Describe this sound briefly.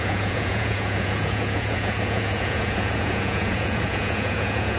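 Wheel loader's diesel engine running steadily as the machine drives, a continuous low hum.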